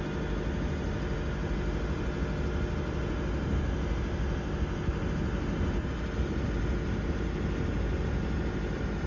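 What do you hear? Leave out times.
Genie S65 telescopic boom lift's engine running steadily while its hydraulics raise the boom.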